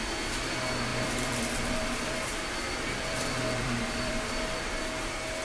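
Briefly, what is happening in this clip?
Gray Shark vacuum cleaner running steadily while picking up a mix of small plastic spangles and bingo chips.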